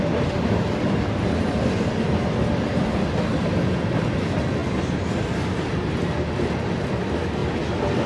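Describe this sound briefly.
Freight cars of a mixed freight train rolling past, their wheels clicking over the rail joints in a steady clickety-clack. A faint thin whine comes and goes.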